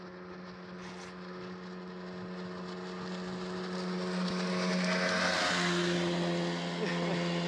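Small one-person speedboat's engine running at a steady high speed as it passes close by. It grows louder to a peak about five seconds in, with the hiss of spray, and its pitch drops slightly as it goes past and away.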